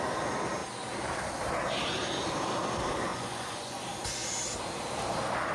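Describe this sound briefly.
Dyson Cinetic Big Ball upright vacuum running steadily with suction through its hose and nozzle tool.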